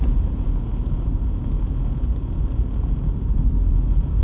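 Steady low rumble of a car driving on a wet road, heard from inside the cabin.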